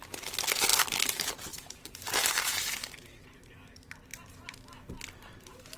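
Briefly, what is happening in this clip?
Plastic wrapping on a trading-card box and foil card packs being torn open and crinkled, in several bursts of tearing.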